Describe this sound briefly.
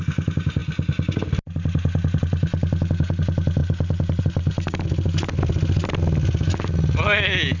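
Yamaha LC135 single-cylinder four-stroke engine running at a steady idle through an open Espada aftermarket exhaust, a rapid, even pulsing note with a full, dense sound.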